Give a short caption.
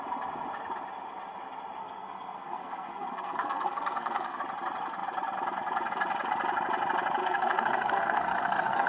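Model diesel locomotive's DCC sound decoder playing a diesel engine note under power, growing louder as the train passes.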